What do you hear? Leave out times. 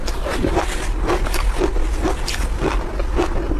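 Shaved ice coated in matcha powder being crunched and chewed.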